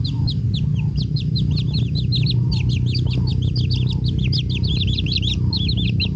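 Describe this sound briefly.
Kingfisher nestlings begging: a dense, unbroken stream of rapid, high-pitched chirps, the sign of hungry chicks calling for food. A steady low rumble runs underneath.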